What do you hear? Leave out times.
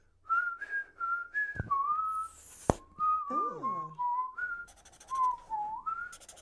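A person whistling a tune in short notes that rise and fall, with pauses between phrases. A few sharp knocks come in between.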